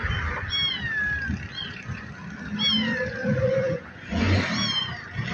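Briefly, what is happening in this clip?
Stray kittens stuck up a tree mewing, with repeated short, high, falling meows.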